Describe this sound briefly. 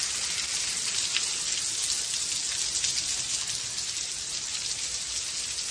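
Rain storm, rain falling steadily: an even hiss dotted with the fine ticks of individual drops.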